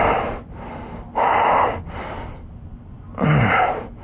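A man breathing hard under exertion during a set of banded calf raises: three forceful breaths out about a second and a half apart, each followed by a softer breath in, the last with a short grunt.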